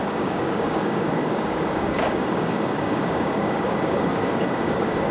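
Steady cabin noise inside a Boeing airliner descending on approach: an even rush of engine and airflow noise with a faint steady high whine.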